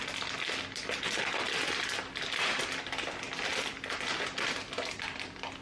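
Plastic packet of loose tea crinkling and crackling as it is pulled and twisted in the hands, a hard-to-open bag being forced open. A rapid, uneven run of crackles, with one louder crackle a bit under two and a half seconds in.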